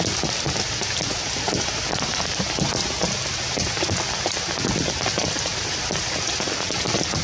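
Rain falling: a steady hiss with many close, irregular drop hits.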